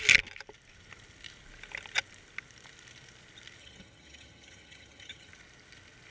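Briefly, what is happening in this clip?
Underwater sound heard through a GoPro's waterproof housing hanging on a fishing line.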